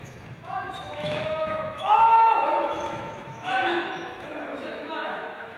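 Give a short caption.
Shouting voices in a sports hall during a futsal match.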